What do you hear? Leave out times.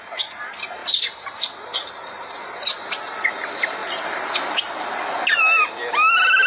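Infant rhesus macaque crying while its mother grooms it.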